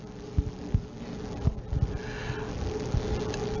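A handheld microphone being handled as it is passed to a table, giving several irregular dull low thumps over a steady hum.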